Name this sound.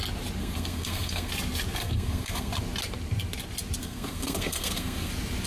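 car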